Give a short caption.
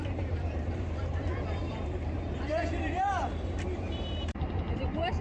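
A wooden river boat's engine idling with a steady, fast low throb, with people's voices over it.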